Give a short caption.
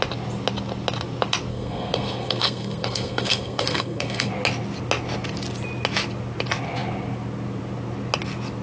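Plastic scraper card rubbing and clicking over vinyl transfer paper on a plastic disc golf disc as air bubbles are pressed out.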